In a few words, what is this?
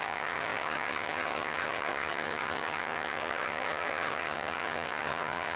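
applause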